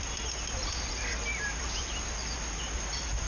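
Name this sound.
birds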